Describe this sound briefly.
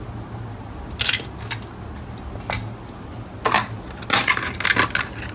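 Scattered clicks, taps and light knocks from handling a 1:24 die-cast model car's metal body and plastic chassis, in short clusters with quiet gaps between.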